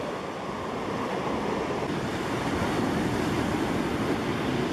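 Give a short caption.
Ocean surf breaking and washing up a sandy beach.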